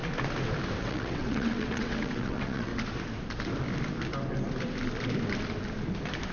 Kunsthistorisches Museum, Wien - parket, first floor, left wing